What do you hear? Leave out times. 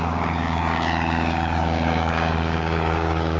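Single-engine light propeller plane flying past, its engine drone steady in pitch.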